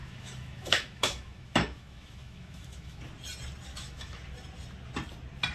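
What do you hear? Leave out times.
Butcher's cleaver chopping goat meat and bone on a wooden log chopping block.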